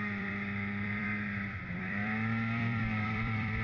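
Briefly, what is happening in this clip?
Polaris Pro RMK snowmobile's two-stroke engine running under throttle while side-hilling on hard-packed snow.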